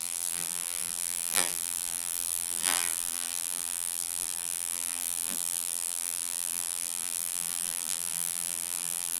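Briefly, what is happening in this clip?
Onion pakodi deep-frying in hot oil in a nonstick frying pan: a steady sizzle.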